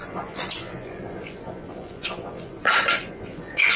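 Hand mixing wet grated beetroot, mashed tomato and chopped herbs in a stainless steel bowl: short wet squishing and rustling strokes, a single stroke about half a second in and several in quick succession near the end.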